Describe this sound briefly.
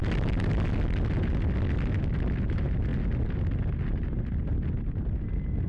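Suzuki V-Strom motorcycle's V-twin engine accelerating out of a curve.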